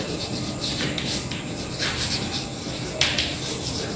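Chalk writing on a blackboard: a series of faint, short scratches as a word is written, with a sharper stroke near the end.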